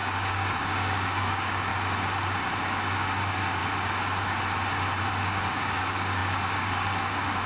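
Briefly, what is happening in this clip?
Airplane in flight heard from a wing-mounted GoPro Hero2: a steady low engine drone under a constant rush of wind over the camera housing.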